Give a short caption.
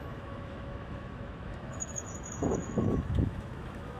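City street ambience: steady traffic noise.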